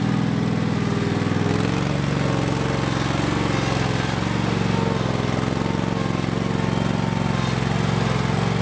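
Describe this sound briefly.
Ingersoll 7020L garden tractor's engine running steadily as the tractor drives.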